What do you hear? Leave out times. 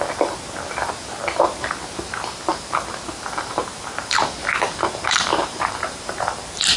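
Chewing and biting of soft steamed potatoes, with an irregular string of short mouth clicks and smacks.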